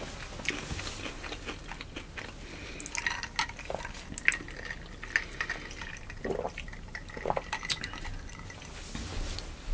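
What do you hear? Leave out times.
A person chewing and crunching crispy breaded chicken strips and seasoned fries close to the microphone: irregular sharp crunches.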